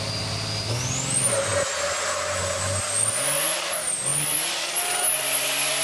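Diesel truck engine accelerating hard, heard from inside the cab. Its pitch drops and climbs again a few times, over a thin high whistle that rises about half a second in and then holds.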